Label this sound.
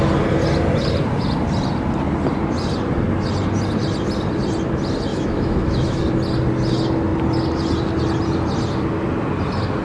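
car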